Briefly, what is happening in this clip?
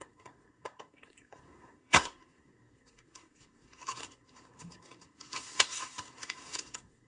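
Handling of a metal steelbook Blu-ray case.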